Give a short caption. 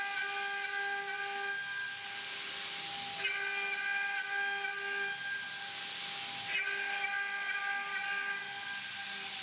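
Cimtech CNC router's spindle running at speed while its bit cuts grooves into a wood board: a steady whine with a hissing cutting noise.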